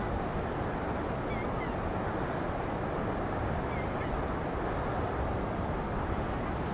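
A few faint, scattered seagull calls over a steady low rush of wind.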